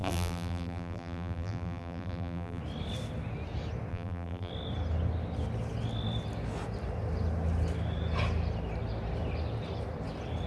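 A bird repeating a short call about every one and a half seconds, over a low rumble, with a sharp click just after the start and another later on.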